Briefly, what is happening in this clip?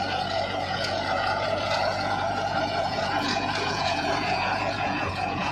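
Tractor's diesel engine running steadily under load, driving a three-row rotary inter-row weeder whose rotors are tilling the soil.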